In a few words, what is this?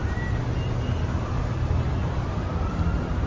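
siren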